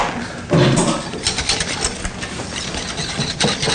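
Wire whisk stirring and scraping in a ceramic bowl, a run of light quick clicks and scrapes, as a still-dry, crumbly mix of icing sugar and cocoa powder takes its water for chocolate icing.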